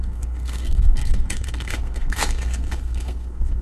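A trading card pack's wrapper crinkling and tearing as it is ripped open by hand, in irregular crackles, the loudest about halfway through, over a steady low hum.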